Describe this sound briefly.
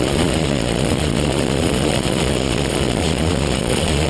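Car at about 100 mph through a fast sweeper: a steady, deep rumble of wind and road noise with no distinct engine note.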